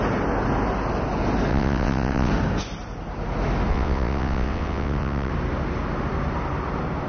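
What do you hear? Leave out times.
Diesel locomotive at the head of a passenger train approaching.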